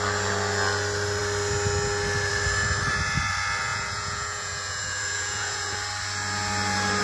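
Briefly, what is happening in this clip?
Align T-Rex 450 electric RC helicopter flying: a steady high whine from its motor and gears with the rotor whirring.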